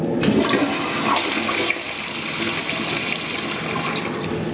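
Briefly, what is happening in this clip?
Toto toilet flushing.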